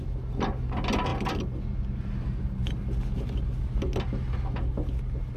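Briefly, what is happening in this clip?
A truck engine idling steadily.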